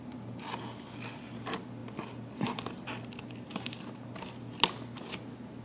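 Razor blade slicing through clear plastic packing tape on a cardboard box: faint scratchy cuts and small clicks, with one sharper click near the end.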